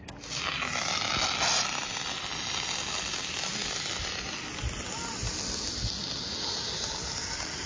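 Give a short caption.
Polyurethane construction foam hissing out of a foam gun's nozzle as a bead is laid.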